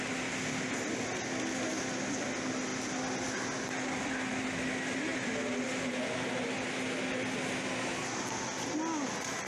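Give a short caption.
Indoor shop ambience: a steady low hum with distant, indistinct voices of other people.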